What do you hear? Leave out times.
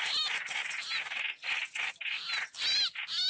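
Red-whiskered bulbuls calling in a rapid, dense string of short, arching notes with hardly a pause, the sound of the birds fighting.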